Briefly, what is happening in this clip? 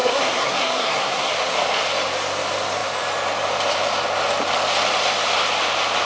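Morbark 30RXL whole-tree chipper running steadily as it chips logs fed by its loader crane into biomass chips.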